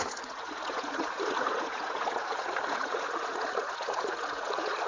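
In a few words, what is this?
flowing water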